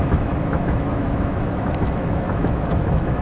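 Cab noise of a 2004 Chevrolet Silverado on the move: a steady low rumble from its 5.3-litre Vortec V8 and the road, with a few faint ticks.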